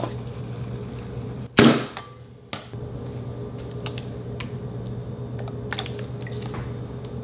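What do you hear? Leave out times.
Slime-making sounds: white glue squeezed from a balloon into a glass bowl and stirred with a spatula.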